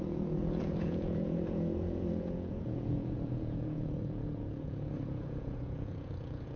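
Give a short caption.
Motorcycle engine running close by.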